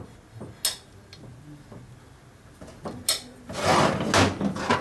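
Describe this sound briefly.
Small hammer tapping on a 1950 Harley-Davidson Panhead rocker box: a string of sharp metallic taps at irregular spacing, some single and some in quick clusters. The taps are to shift tight dowels so the rocker parts can move freely.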